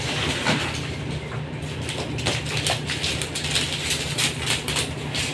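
Scattered soft knocks and rustles of someone moving about and handling things, over a steady low hum.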